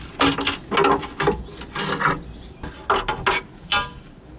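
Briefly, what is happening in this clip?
Socket ratchet clicking in short, irregular runs as it undoes the subframe bolts under a car.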